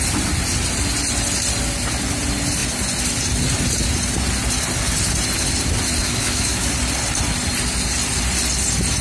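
Kobelco SK200 excavator's diesel engine running steadily as the machine digs and swings its upper body round, with wind buffeting the microphone.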